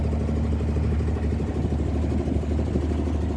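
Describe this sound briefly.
Inboard diesel engine of a wooden abra water taxi running steadily under way: a constant low drone that does not change in speed.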